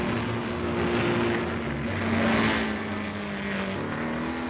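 Snowmobile engine running at speed, its steady drone shifting down in pitch about three and a half seconds in.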